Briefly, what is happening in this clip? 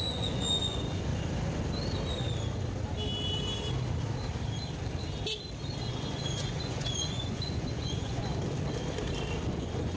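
Riding a motorcycle through highway traffic: steady wind and road rumble on the microphone, with short high-pitched vehicle horn toots several times.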